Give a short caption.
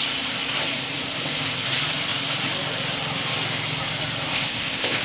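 Chicken frying in a large wok, sizzling steadily, while a metal ladle stirs and scrapes it. The ladle strikes the pan often, giving sharp clinks at an uneven pace.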